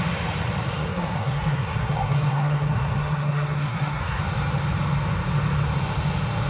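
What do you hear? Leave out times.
An Airbus A319-112's twin CFM56 turbofan engines running at low taxi power as the airliner taxis and lines up, before the takeoff run. It is a steady engine drone with a low hum and no rise in thrust.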